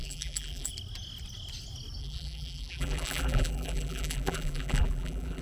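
Insects droning in a steady high, shrill tone that cuts off suddenly about halfway. After it come a rustle and, near the end, one sharp knock.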